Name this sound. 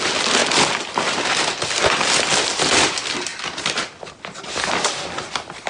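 packaging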